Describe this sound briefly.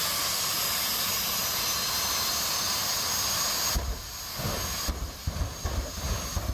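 Drag-racing jet cars' turbine engines running with a steady roar and high whine.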